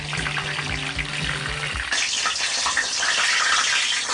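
Battered apple sticks deep-frying in a small pot of hot oil: a steady sizzle with crackles that gets louder about two seconds in.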